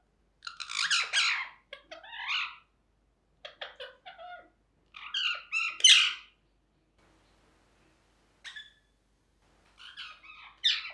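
Rose-ringed parakeet giving harsh squawking calls in about six short bursts, with pauses between them; the loudest burst comes a little past halfway.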